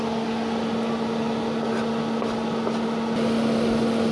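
Steady low hum of a running appliance or fan, with a couple of faint clicks as sliced mushrooms are tipped into a cast iron skillet.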